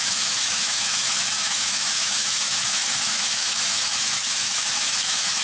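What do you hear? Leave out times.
Sliced potatoes deep-frying in a large pan of hot oil: a steady, even sizzling hiss.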